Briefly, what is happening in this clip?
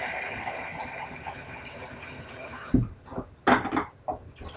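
Lemonade poured from a clear measuring jug into a container over a kitchen sink, in three long pours. Between the pours come a few sharp knocks of the jug and container.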